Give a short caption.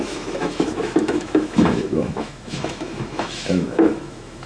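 Handling noises from wiring a heat press's control board by hand: scattered small clicks, taps and rubbing as spade connectors are pushed onto the board's terminals and the board knocks against its metal housing.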